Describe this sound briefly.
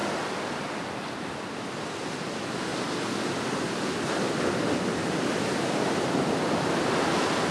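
Ocean surf.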